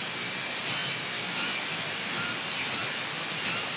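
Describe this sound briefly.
Cordless circular saw with a Crescent NailSlicer carbide-tipped blade running steadily as it cuts through a board studded with nails.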